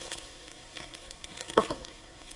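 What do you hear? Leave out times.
Workbench handling noise: light rustling and small clicks as hands move among screwdrivers and a plastic parts bag.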